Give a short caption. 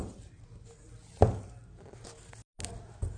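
Momo dough being kneaded by hand in a steel bowl: about five irregular dull thumps as the hand presses and pushes the dough against the bowl.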